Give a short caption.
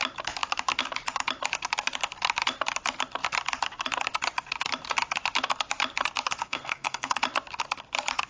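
Fast, continuous typing on a Redragon K641 PRO 65% aluminum-case mechanical keyboard.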